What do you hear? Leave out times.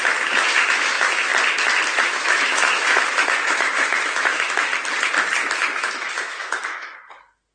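Audience applauding: many people clapping together.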